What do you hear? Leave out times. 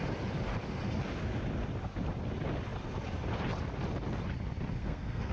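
Coast Guard rescue helicopter hovering overhead: a loud, steady rush of rotor noise and downwash, with the wind buffeting the microphone while the rescue swimmer is lowered into floodwater.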